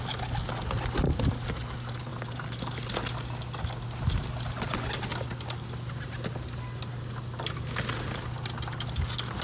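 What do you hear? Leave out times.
Feral rock pigeons cooing and feeding, with scattered sharp taps and brief wing flutters as they jostle on a ledge.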